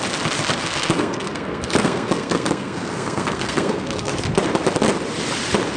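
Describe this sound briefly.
Aerial fireworks fired in rapid succession.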